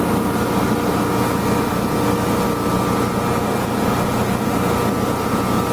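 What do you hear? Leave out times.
11-station rollformer running steadily as an aluminum hurricane panel feeds through its forming rolls: a constant mechanical drone with several steady humming tones.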